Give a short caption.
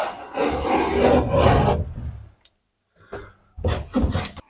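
Plasterboard sheet edge being trimmed by hand with rapid rasping, scraping strokes, taking the too-tight sheet down so it fits against the wall.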